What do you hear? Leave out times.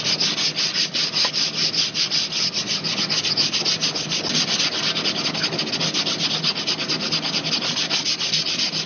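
Hand sanding of cured body filler on a car's quarter panel.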